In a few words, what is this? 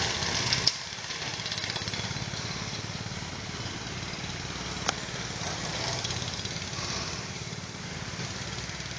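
lawn mower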